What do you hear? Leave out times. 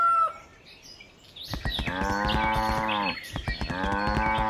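Birds chirping and tweeting throughout.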